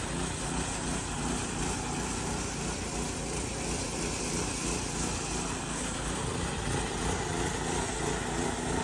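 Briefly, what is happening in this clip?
Small engine of a walk-behind power trowel running steadily under load as the trowel smooths wet concrete.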